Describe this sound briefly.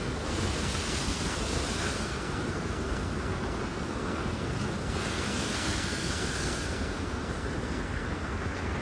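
Ocean surf.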